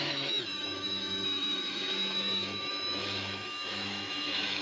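Milwaukee orbital detail sander running steadily with a high motor whine, its 80-grit paper sanding tear-out off the cut wood edges.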